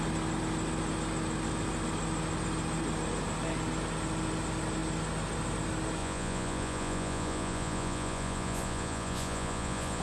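A crane's engine running steadily: a constant low hum over an even mechanical rumble.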